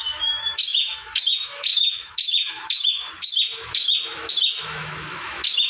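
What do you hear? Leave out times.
Prinia (prenjak) calling actively: quick runs of short, sharp, high chirps over a steady hiss.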